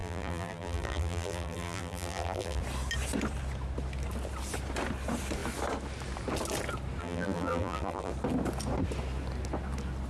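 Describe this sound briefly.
Plastic clicks, knocks and rustling as a child car seat is handled in a car's back seat, over a steady low hum.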